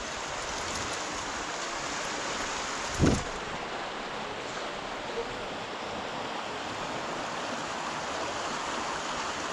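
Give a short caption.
Steady rush of wind and water at a lakeshore.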